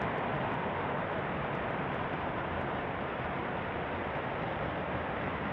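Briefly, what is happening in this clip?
SpaceX Merlin 1D Vacuum rocket engine in a sustained hotfire: a loud, steady, dense rushing noise that grows slightly quieter over the span.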